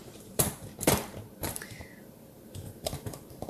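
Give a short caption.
Scattered light clicks and taps from a Brother ScanNCut cutting machine: its blade holder being clicked into the carriage and fingers tapping its touchscreen.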